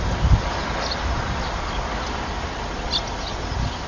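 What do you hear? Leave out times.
Outdoor rural ambience.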